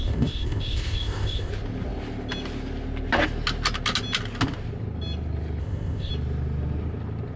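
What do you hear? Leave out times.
Steady low hum of a car running, heard inside the cabin.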